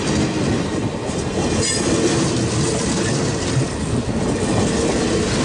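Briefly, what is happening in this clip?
Cuyahoga Valley Scenic Railroad passenger train cars rolling past a grade crossing, steel wheels running over the rails in a steady, loud rumble.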